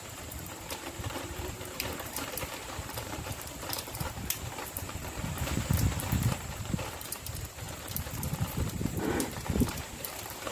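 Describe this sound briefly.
Light rain almost stopped: a soft steady hiss with scattered drops ticking. A few low rumbles come and go.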